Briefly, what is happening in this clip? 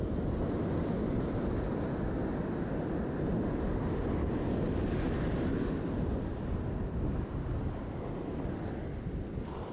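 Surf breaking and washing up a sandy beach, with wind buffeting the microphone; the wash swells and eases as the waves come in.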